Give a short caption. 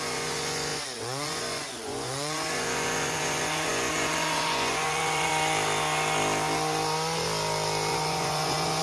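Handheld powered garden cutting tool running at a steady high pitch. The motor briefly slows and picks up again several times.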